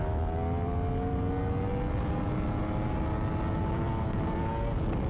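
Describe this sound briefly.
Yamaha YZF-R1's 998 cc crossplane inline-four running under way.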